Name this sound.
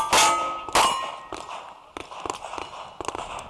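pistol gunfire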